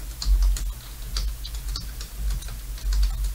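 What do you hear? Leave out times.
Typing on a computer keyboard.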